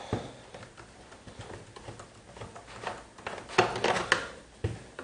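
Light handling noise from a hedge trimmer's plastic housing and metal blade: scattered faint clicks and scrapes, with a few sharper clicks about four seconds in.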